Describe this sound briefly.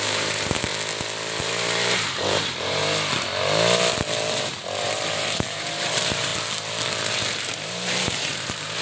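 iPower EH40 40cc four-stroke backpack brush cutter running with a nylon line trimmer head, cutting through grass and weeds; the engine revs rise and fall as the line bites in, over a steady high hiss with scattered sharp ticks.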